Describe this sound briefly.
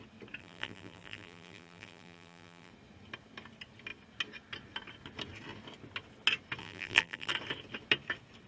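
Crab claws and legs clicking and scraping on the wire mesh of a crab trap, heard underwater: irregular sharp clicks and brief rattles.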